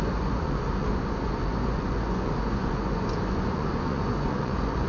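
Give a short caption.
Steady cabin noise of an Airbus A320 in flight, heard inside the cabin: a constant drone of engines and airflow, strongest in the low end, with a faint steady high whine over it.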